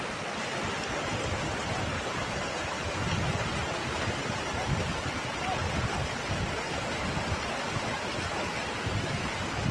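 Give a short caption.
Fast mountain river rushing through white-water rapids, a steady noise of churning water.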